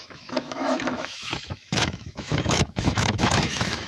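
Rustling, scraping and knocking of objects being handled close to the microphone: many short irregular clicks and scrapes.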